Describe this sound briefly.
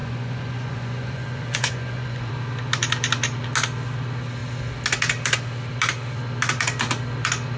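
Computer keyboard keys being typed in short bursts of sharp clicks as DOS commands are entered, over a steady low hum.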